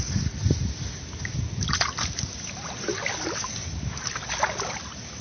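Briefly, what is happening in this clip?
Muddy water sloshing and splashing as it is pushed about by hand.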